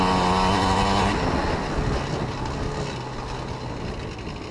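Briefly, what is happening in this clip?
Off-road racing motorcycle's engine revving up and down over and over as it is ridden, its pitch climbing with each opening of the throttle.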